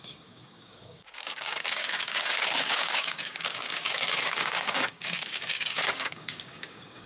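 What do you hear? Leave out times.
Plastic instant-noodle packet (Neoguri ramen) crinkling and being torn open, in three bouts of rustling handling with quiet pauses between.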